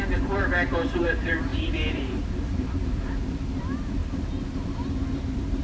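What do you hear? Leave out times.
Steady low rumble of car engines idling in drag-racing pits.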